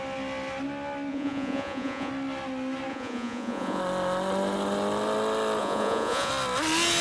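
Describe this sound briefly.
Drag-racing sport-bike engines revving hard and running at high rpm: steady held pitches broken by several quick rising and falling rev sweeps.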